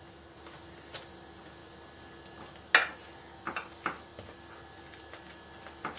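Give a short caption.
A metal cake server tapping and scraping against a glass baking dish while spreading a thick chocolate cream mixture. The sound is a scatter of light clicks over a quiet background.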